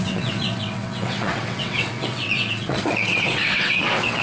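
Young chicks peeping in quick runs of short high notes, growing busier in the second half, over a steady low hum from running egg incubators.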